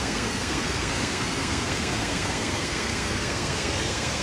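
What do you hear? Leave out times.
Steady rushing of waterfalls, a constant even noise of falling water without breaks.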